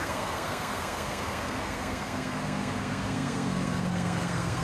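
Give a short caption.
Road traffic on a multi-lane city street: cars and motorbikes passing in a continuous wash of tyre and engine noise.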